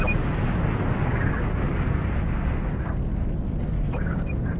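Saturn V rocket lifting off: its first-stage engines make a steady, dense low rumble.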